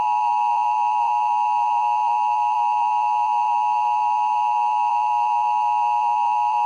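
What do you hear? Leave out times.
Emergency Alert System attention signal: two steady tones sounded together at 853 and 960 Hz, a loud, unbroken, harsh dual-tone drone.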